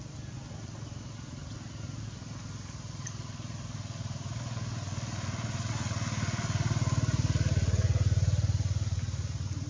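A motor vehicle passing by: its engine hum grows louder to a peak about seven and a half seconds in, then fades away.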